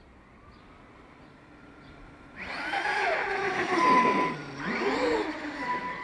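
Battery-electric RC truck's motor whining under throttle in two surges. The pitch rises and falls with each surge, starting about two and a half seconds in.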